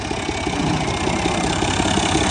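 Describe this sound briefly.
Fiat 480 tractor's diesel engine running steadily while driving its front-mounted wheat reaper through standing wheat, with a fast, even mechanical clatter from the reaper.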